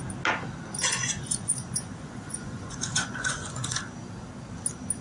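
Steel spoon clinking and scraping against a stainless-steel bowl as gram flour is spooned in: one sharp clink about half a second in, then clusters of light clinks around one second and again around three seconds, with a couple of faint ticks near the end.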